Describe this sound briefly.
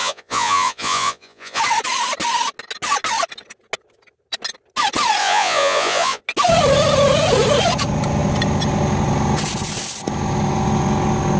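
Small pneumatic die grinder with an abrasive disc cleaning mill scale off steel plate to bare metal ready for welding: a steady grinding whine with a wavering pitch and scraping of the disc on the steel. The sound is chopped into short pieces by many abrupt cuts.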